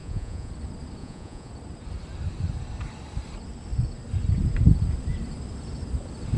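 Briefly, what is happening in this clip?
Steady high-pitched drone of insects such as crickets in rural grassland.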